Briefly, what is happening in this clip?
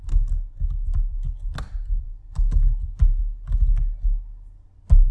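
Typing on a computer keyboard: a run of irregular key clicks.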